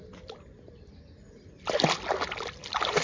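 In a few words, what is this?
water splash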